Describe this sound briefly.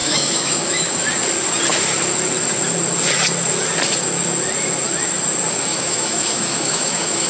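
Steady high-pitched insect drone, one unbroken tone, with a few faint clicks scattered through.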